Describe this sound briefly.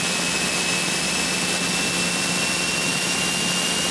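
Cabin noise of a twin-engine Piper Seminole in an emergency descent: a steady engine and propeller drone with a thin whine that climbs slowly in pitch.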